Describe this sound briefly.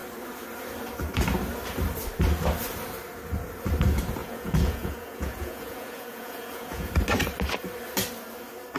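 Honeybees buzzing in a crowded 3D-printed plastic hive, a steady hum, with many short sharp clicks and knocks scattered throughout.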